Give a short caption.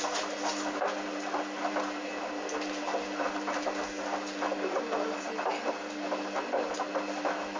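Hoover washing machine tumbling its drum in the rinse: water and suds sloshing with the laundry over a steady motor hum.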